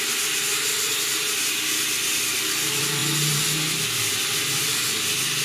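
Mini toy quadcopter's small motors and propellers whirring as it hovers and manoeuvres, a steady hiss with a faint hum that swells briefly about two and a half seconds in.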